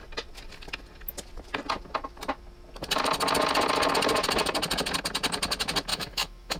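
Small plastic clicks and rattles as a car's ambient temperature sensor and its plastic mount are handled. About two and a half seconds in, a fast, even run of ratcheting clicks lasting some three and a half seconds follows, as a zip tie is pulled tight through its catch to fasten the sensor.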